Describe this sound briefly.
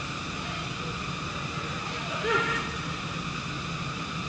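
Steady low hum and background noise in an indoor soccer arena.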